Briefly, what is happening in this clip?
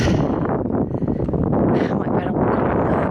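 Wind buffeting the camera microphone.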